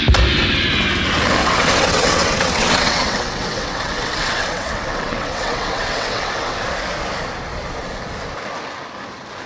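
Skateboard wheels rolling on asphalt, with a sharp clack from the board just after the start, then the rolling noise steadily fading.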